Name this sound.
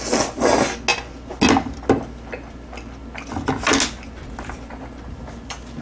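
eating, utensils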